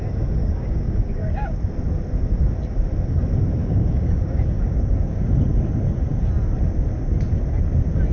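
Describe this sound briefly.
Wind rushing over the microphone of a camera on a moving bicycle, a steady low rumble with the hiss of tyres rolling on asphalt.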